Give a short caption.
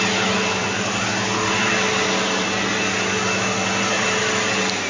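Sebo X4 upright vacuum running steadily on carpet.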